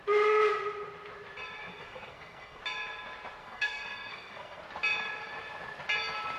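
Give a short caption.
Whistle of Northern Central Railway's oil-burning steam locomotive No. 17 'York'.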